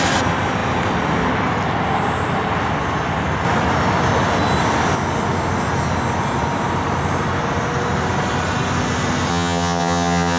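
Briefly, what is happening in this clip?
A radio-controlled scale model Curtiss Pusher biplane's motor and pusher propeller running. The pitch shifts up and down while it taxis.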